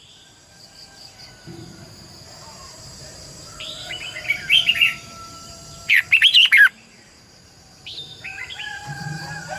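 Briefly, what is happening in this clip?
Red-whiskered bulbul singing.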